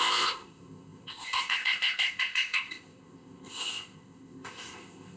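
A man's high-pitched vocal outbursts: a short shriek, then a quick run of hen-like cackling pulses lasting about a second and a half, then two shorter cries.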